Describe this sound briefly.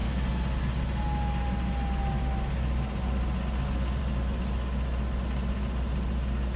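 Shay geared steam locomotive SL-31 standing close by, giving off a steady low rumble and hiss.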